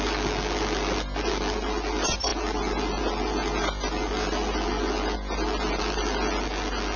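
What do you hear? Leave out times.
A steady low hum.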